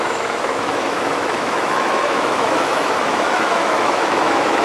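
Helicopter running on the ground, a steady loud rushing of turbine engines and rotor that builds slightly, with a faint high turbine whine.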